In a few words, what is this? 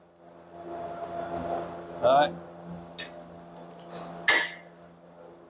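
impact wrench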